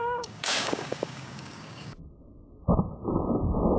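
A loud rushing noise, then a plastic water bottle hitting the ground and bursting about three seconds in: one sharp bang followed by a steady rush of spraying water, low and muffled.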